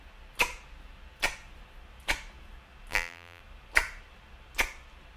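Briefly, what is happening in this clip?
Mouth smacks from exaggerated, wide-open chewing.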